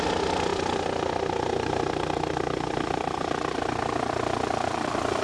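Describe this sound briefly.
MBB Bo 105 helicopter flying low and close: the whine of its twin turboshaft engines and the noise of its main rotor, loud and steady.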